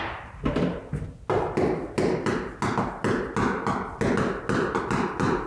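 Chalk writing on a blackboard: a quick run of sharp taps, about three a second, as the strokes of the characters go down, after a longer scrape at the start.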